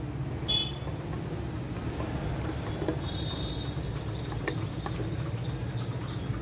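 Steady low background rumble, with a few light clicks and knocks as the aluminium clutch cover is pressed onto the Hero Splendor Pro engine case.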